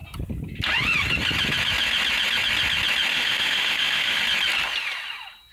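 The Jeep Grand Cherokee's 4.0-litre straight-six is cranked over on the starter motor for about four seconds with a fast, even pulse, and stops just after five seconds in without the engine firing. This is a crank-no-start: the computer is not switching on the ASD relay during cranking, so the coil and injectors get no power.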